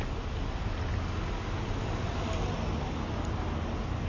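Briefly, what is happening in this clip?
Street traffic noise: a steady low rumble.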